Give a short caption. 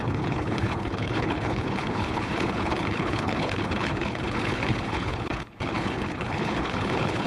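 Heavy hail and rain pelting a car's roof and windscreen, heard from inside the moving car as a dense, loud hiss.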